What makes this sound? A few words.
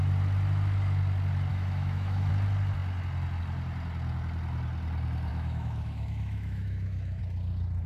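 tractor engine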